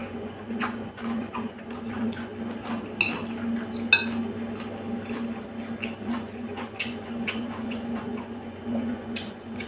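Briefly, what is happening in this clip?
Metal chopsticks clicking and scraping against a ceramic bowl as food is picked up, with mouth sounds of chewing between the clicks.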